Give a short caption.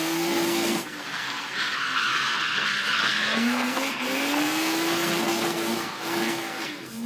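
Nissan 200SX's turbocharged RB25DET straight-six, heard from inside the cabin through a screamer pipe, revved hard over and over, each climb levelling off and held near the rev limiter. Tyres squeal in places as the car slides.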